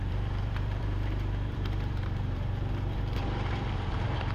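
Motorbike engine running steadily while riding slowly on a muddy dirt road, with rain and wind noise and scattered raindrop ticks over it.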